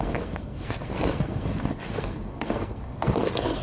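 A few faint, scattered knocks and clicks from a carbon fishing pole being shipped back and handled on a wooden fishing platform while a hooked fish is played.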